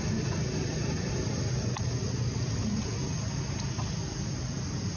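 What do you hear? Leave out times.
A steady low drone of a distant engine, under a constant high-pitched whine.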